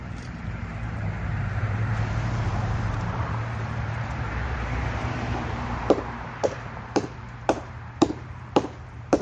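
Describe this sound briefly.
Hatchet chopping into a fallen tree branch.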